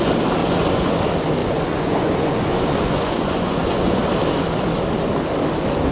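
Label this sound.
outboard motor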